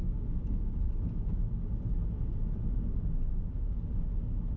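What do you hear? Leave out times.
Car driving on the road, heard from inside the cabin: a steady low rumble of engine and tyres.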